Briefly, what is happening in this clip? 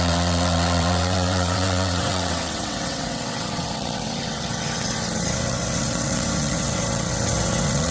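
Hydraulic pump of a homemade 1/8-scale Cat 390F RC excavator running with a steady whine, its pitch dipping and swinging back up again and again as the boom, arm and bucket dig and lift soil.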